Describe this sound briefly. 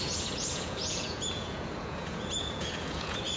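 Small birds chirping in short, repeated calls, over a low steady background hum.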